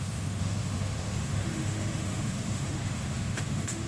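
Spice paste (masala) with tomato frying and sizzling in a pan over a steady low rumble, with two sharp clicks of a spoon on the pan near the end.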